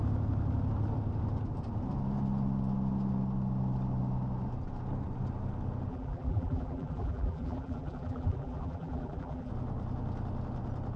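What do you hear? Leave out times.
Diesel semi-truck engine running as the truck drives, heard from inside the cab as a steady low drone mixed with road noise.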